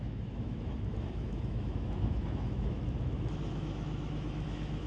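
Steady low machine rumble, with a faint steady hum coming in about halfway through.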